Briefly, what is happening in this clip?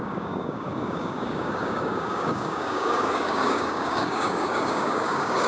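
Jet airliner engines: a loud, steady rushing noise with thin high whines sliding down in pitch.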